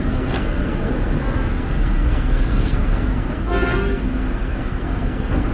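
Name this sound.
traffic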